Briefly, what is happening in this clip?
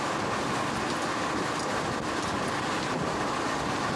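Strong wind rushing over the microphone in a ground blizzard, mixed with traffic on snowy roads, a steady rush throughout.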